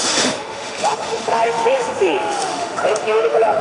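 Ski edges scraping on hard snow in a turn, heard as a brief hiss at the start. Then many spectators shouting and cheering along the course.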